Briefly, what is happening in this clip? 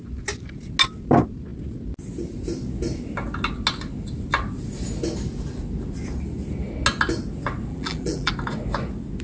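Scattered light clicks and taps of a screwdriver and small metal parts as a small-engine carburetor is assembled and fitted, over low steady background noise.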